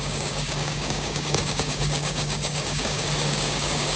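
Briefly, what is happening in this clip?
Hero's engine radial steam turbine on a spirit burner.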